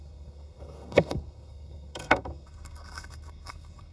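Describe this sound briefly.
Chef's knife cutting through green bell peppers and striking a wooden cutting board.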